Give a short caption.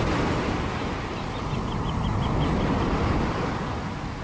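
Ocean surf: a continuous wash of water with waves breaking in swells that rise and fade several times.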